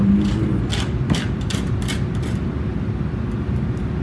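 A handful of short scrapes and taps from a palette knife working paint on a palette, bunched in the first two and a half seconds, over a steady low room hum.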